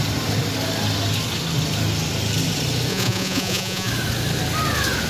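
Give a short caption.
Street ambience dominated by a steady low rumble of traffic.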